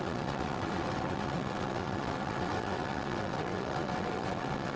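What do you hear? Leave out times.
Engine of an open-air tourist tram running as it drives along, a steady hum with whining tones.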